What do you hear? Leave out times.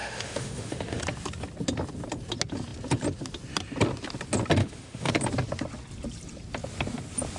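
Irregular knocks, clunks and rattles of handling in a small boat, as a plastic boat seat is lifted and moved on its pedestal and feet shift on the hull, over a steady low rumble.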